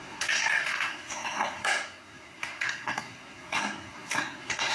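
Metal spark-plug spanner clinking against a chainsaw's spark plug and engine as the plug is being removed: a run of sharp, irregular clicks and clinks, the loudest near the end with a short metallic ring.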